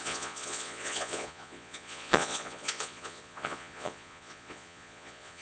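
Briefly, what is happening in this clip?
Hammer blows on rusty steel pump parts during dismantling.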